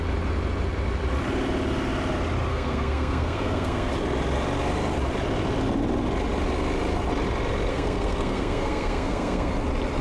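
Motorcycle engine running while being ridden, its note rising and falling a few times.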